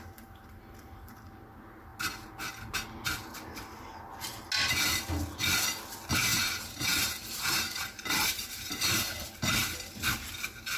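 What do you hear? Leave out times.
Irregular crackling and rustling of crisp deep-fried shredded potato being pressed by hand around meatballs, with clicks of chopsticks and dishes.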